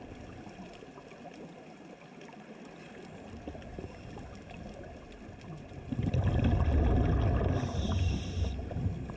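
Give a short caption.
Underwater sound of a scuba diver breathing through a regulator.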